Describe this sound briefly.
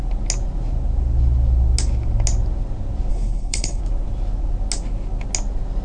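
Clicks of a computer mouse and keyboard.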